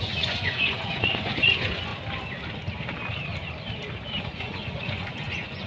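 Small birds chirping, many short high chirps scattered irregularly over a faint low rumble.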